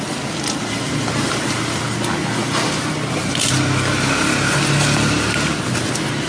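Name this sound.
engine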